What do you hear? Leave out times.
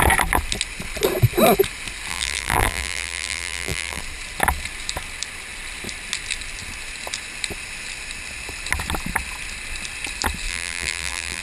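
Underwater sound through a GoPro's waterproof housing on a freedive: scattered sharp clicks and knocks and short gurgles of water.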